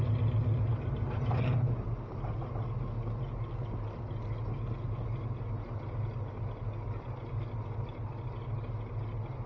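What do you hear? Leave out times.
1978 Chevrolet pickup's engine running as the truck is driven through snow, heard from inside the cab.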